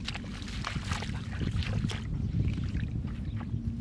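Hands splashing and sloshing in shallow, muddy paddy water while grabbing a struggling fish, with several sharp, irregular splashes.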